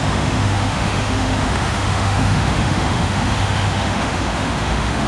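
Steady hiss of rain falling on wet ground and foliage.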